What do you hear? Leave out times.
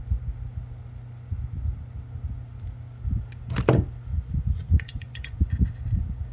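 Handling noise as the leads of a replacement SCR are tilted and bent with needle-nose pliers over a circuit board: many soft low knocks and a few light clicks, over a steady low hum.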